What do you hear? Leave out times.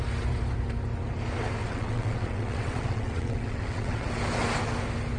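Bow wave of a moving boat rushing and splashing along the hull, with wind buffeting the microphone and a steady low drone underneath.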